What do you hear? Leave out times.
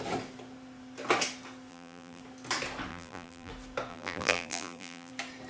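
Intermittent knocks, clicks and clatter of things being handled on a workbench, over a faint steady hum.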